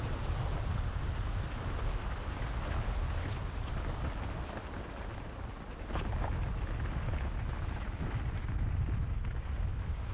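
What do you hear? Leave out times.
Wind buffeting the microphone on a moving motorcycle: a loud, dense low rumble with a noisy hiss above it, easing briefly late on.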